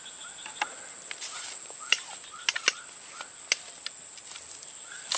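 Insects droning steadily at a high pitch in swamp grassland. A few short chirps and about seven scattered sharp clicks sound over it.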